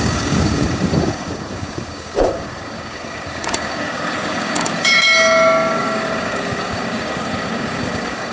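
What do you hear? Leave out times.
Massey Ferguson 7250 DI tractor's three-cylinder diesel engine running steadily under load as it drives a gyrovator through wet paddy-field mud.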